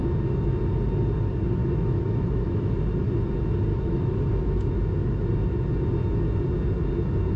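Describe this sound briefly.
Steady cabin noise of an Airbus A220 in flight, heard from a window seat beside the engine: a constant rumble of engine and airflow from its Pratt & Whitney PW1500G geared turbofans, with a thin, steady whine on top.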